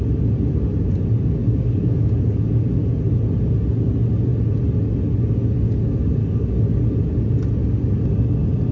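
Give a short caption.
Steady low rumble of an airliner's engines and rushing air, heard inside the passenger cabin, with a few faint clicks.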